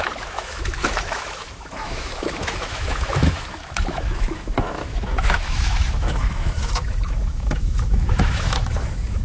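Hooked redfish thrashing and splashing at the water's surface, a series of short sharp splashes, over a steady low rumble of wind on the microphone.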